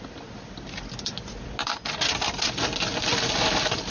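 Woven plastic sack being handled: a sharp crackle just under two seconds in, then a steady crinkling rustle as hands open and dig into it.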